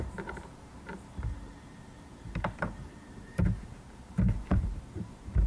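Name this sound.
clicks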